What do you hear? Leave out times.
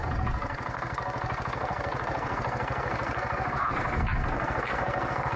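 Motorcycle engine idling with an even beat.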